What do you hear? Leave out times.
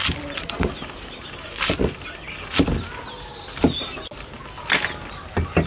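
A cleaver chopping water spinach on a thick wooden chopping block, in quick clusters of sharp knocks.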